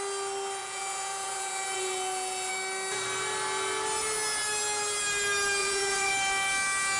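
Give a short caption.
Handheld router spinning a solid carbide spiral down-cut bit, a steady high-pitched whine whose pitch wavers slightly, as it cuts an opening out of a polycarbonate sheet.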